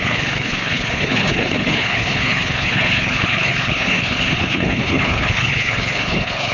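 A small engine running steadily: a constant drone with a hiss above it.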